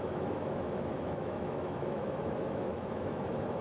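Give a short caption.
Boeing 737 jet engine turning on its starter during a start attempt, a steady rumbling whine that does not rise in pitch: a hung start, with the engine stalled at about 50% N2 and not accelerating to idle.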